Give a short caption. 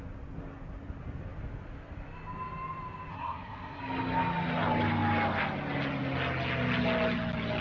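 P-51 Mustang's Merlin V-12 engine and propeller running through a pull-up.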